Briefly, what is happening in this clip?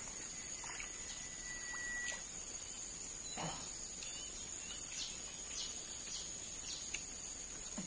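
Steady high-pitched drone of insects.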